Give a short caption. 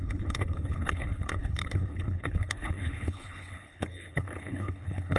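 Mountain bike riding over a dirt and gravel trail: a steady low rumble of wind buffeting the bike-mounted camera's microphone, with tyre noise and frequent sharp clicks and rattles from the bike and stones.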